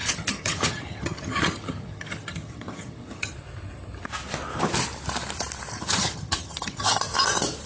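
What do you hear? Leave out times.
Camping gear being packed up by hand.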